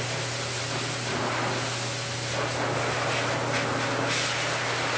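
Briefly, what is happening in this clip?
Dog-grooming blower dryer running: a steady rush of air from the hose nozzle over a constant low motor hum. The air noise swells and dips a little as the nozzle moves through the dog's coat.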